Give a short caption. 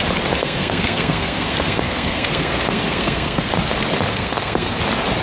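Mountain stream cascading: a steady rush of water over rocks with many small splashes and drips.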